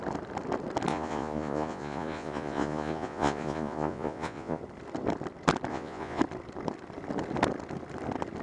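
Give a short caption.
Bicycle riding along a city street: steady road and wind noise with frequent light clicks and rattles.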